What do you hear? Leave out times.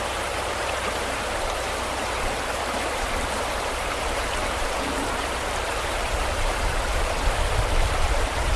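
Steady rushing noise, like running water or rain.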